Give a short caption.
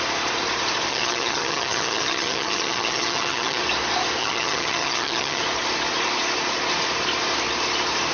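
Aquarium water circulation, likely from the tank's filter: a steady trickle of running water with a faint hum underneath.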